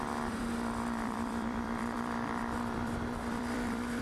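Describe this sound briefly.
Sport motorcycle's engine heard from the saddle under way.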